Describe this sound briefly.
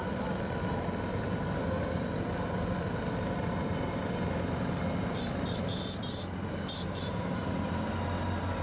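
Kubota DC-93 combine harvester's diesel engine running steadily as the machine travels on its rubber crawler tracks along a paved road.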